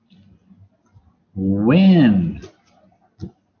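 A man's voice saying one drawn-out word with a rise and fall in pitch, about one and a half seconds in, followed by a few faint clicks and a short soft knock.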